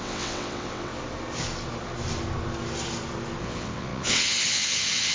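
Washbasin mixer tap turned on about four seconds in, with water running hard into the sink in a loud, steady hiss.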